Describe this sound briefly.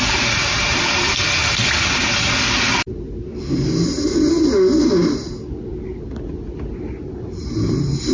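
Tap water running steadily from a faucet into a sink while a newborn's hair is rinsed under the stream.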